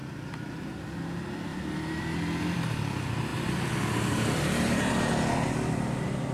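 Small single-cylinder petrol engine of a long-tail bamboo-raft motor running steadily, growing louder to a peak about five seconds in and then easing slightly.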